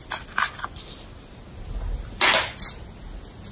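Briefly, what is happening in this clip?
Slime being worked by hand, giving faint, irregular small clicks and pops.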